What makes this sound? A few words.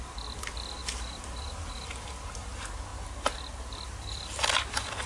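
insect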